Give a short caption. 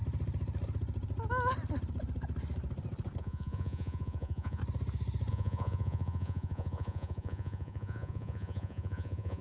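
Royal Enfield motorcycle engine running with a steady, even beat as the bike pulls away and climbs a short, steep gravel slope, growing a little fainter as it moves off.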